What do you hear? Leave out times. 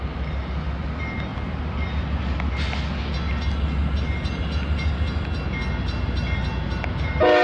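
Diesel freight locomotive approaching with a low rumble.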